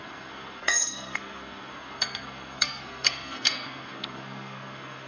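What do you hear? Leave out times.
Metal parts of a shuttleless wire mesh loom clinking and knocking as they are handled and fitted by hand: scattered light taps.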